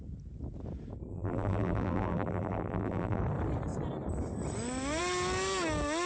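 Model aeroplane motor and propeller run up on the ground: a loud steady rush starts about one and a half seconds in. Near the end the pitch climbs, holds and drops as the throttle is worked, with a thin high whine over it.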